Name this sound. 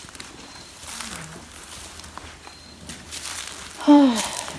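water pipe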